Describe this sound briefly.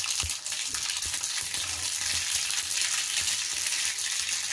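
Hot oil sizzling and crackling steadily in an iron kadai, heating for deep-frying vadas. A low hum runs underneath, and there are a couple of soft thumps.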